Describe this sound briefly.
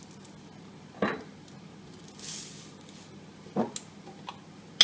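Raw chicken breasts being rubbed with a spice-and-oil marinade by a plastic-gloved hand in a glass baking dish: a soft, wet rubbing with many small clicks.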